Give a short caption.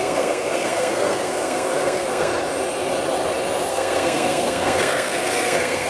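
Handheld gas blowtorch flame rushing steadily as it scorches a wooden axe handle.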